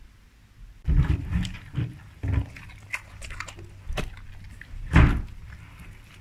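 A Labrador-mix dog comes to its stainless steel food bowl in a wooden stand and starts eating. Irregular clinks, knocks and eating noises begin about a second in, and the loudest knock comes about five seconds in.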